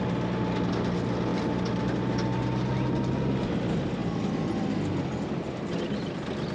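A steady engine-like rumble with a low hum, starting abruptly; the lowest part of the hum stops about halfway through while the rumble carries on.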